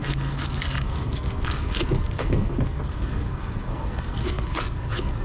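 Knife cutting and scraping into a yellowfin tuna at the gills: a series of short, sharp scraping strokes, loudest about halfway through, over a steady low hum.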